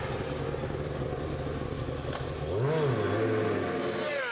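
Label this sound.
motorcycle engine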